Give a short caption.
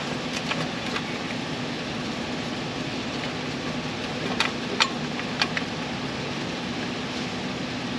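Scattered light metallic clinks and taps as an exhaust manifold and its bolts are handled and fitted against the cylinder head, over a steady background hum.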